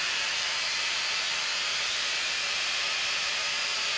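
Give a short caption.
K&B Seafury twin-cylinder glow-plug model outboard engine being started with a belt-drive electric starter.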